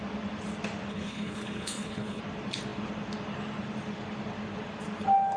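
Steady low drone of students' motorcycles arriving outside, heard from inside an office, with a few light clicks of the phone being handled. About five seconds in, a steady high tone starts and holds.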